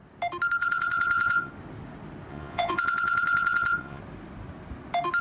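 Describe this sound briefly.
Smartphone alarm going off.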